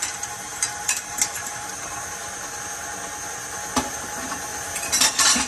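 KitchenAid Artisan stand mixer running steadily, its beater mixing a pie batter of butter, sugar, cream and eggs in the steel bowl. A few sharp clicks about half a second in, a knock a little later, and a burst of clatter of a dish and fork near the end.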